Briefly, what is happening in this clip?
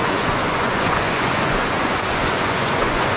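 Small mountain creek rushing steadily over rocks.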